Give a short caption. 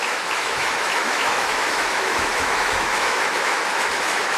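A large audience applauding.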